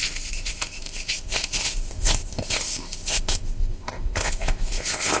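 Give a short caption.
Paper banknotes and a clear plastic zippered cash envelope being handled: a run of rustles, crinkles and short clicks as bills are slid in and the envelope is worked.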